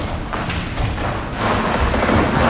Movements before theater
Ambiance of preparatory movements before a theater rehearsal. 3 people on a creaky linoleum floor, walking. Natural reverb of this quite large yoga room.
ambiance, ambience, background, field-recording, footsteps, movements, noise, people, rehearsal, repetition, theater, walking, yoga